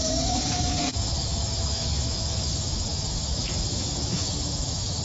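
Insects chirring steadily, with a faint hum that rises and stops about a second in, and two faint clicks near the end.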